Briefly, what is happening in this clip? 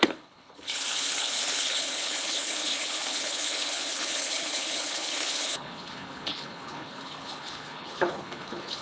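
Kitchen tap running into a plastic bowl of raw chicken pieces in a sink.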